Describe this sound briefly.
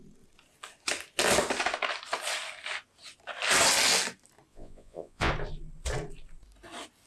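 A chef's knife cutting through a whole watermelon on a wooden cutting board: loud, crisp crunching as the blade splits the rind and flesh, with sharp knocks of the blade against the board.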